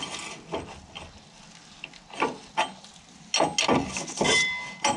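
A metal wrench clicking and clinking on the gauge wheel arm bolt of a John Deere 7200 planter, in short scattered bursts that are busiest from about three and a half to four and a half seconds in.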